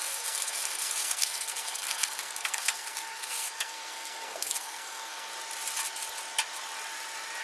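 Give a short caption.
Sheet of aluminium foil crinkling and crackling as it is handled and folded, with many small clicks, over a faint steady tone.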